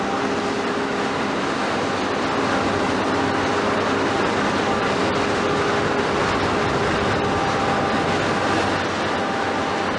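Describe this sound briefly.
Inland tanker Somtrans XVII's diesel engine running steadily as the ship passes, a dense rumble and hiss with a few steady humming tones.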